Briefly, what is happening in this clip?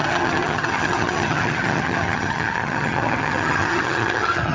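Drift car engines revving up and down as cars slide around the track, with tyres skidding.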